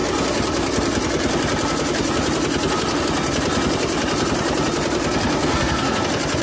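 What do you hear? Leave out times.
Belt-driven sugarcane juice press running steadily, its grooved steel rollers and spur gears crushing sugarcane stalks fed through by hand, with a fast, even mechanical chatter.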